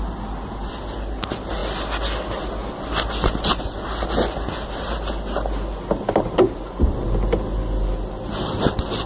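Scattered clicks and taps of a hand working the trip-reset button and the ignition key of an Opel/Vauxhall Vectra C during an oil-service reset. A low steady hum comes in about six and a half seconds in.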